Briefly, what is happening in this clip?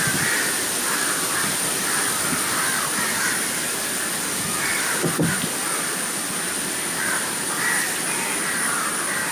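Crows cawing repeatedly among other bird calls, with a steady high-pitched ringing behind them.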